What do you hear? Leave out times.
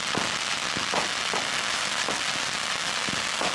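Blackboxx Mega Vulkan crackling fountain spraying with a dense, continuous hiss full of crackles.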